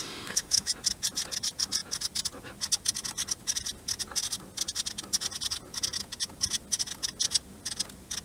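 Felt-tip marker writing numerals on a sheet of paper: faint, quick scratching strokes, several a second.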